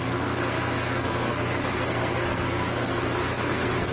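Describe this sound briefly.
Steady room tone: an even hiss with a low hum underneath and no distinct event.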